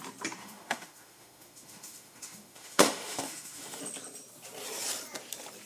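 Light clicks and knocks of plastic toys being handled and set down, with one sharp knock about three seconds in.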